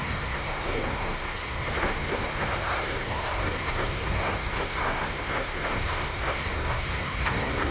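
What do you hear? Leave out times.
A steady hiss throughout.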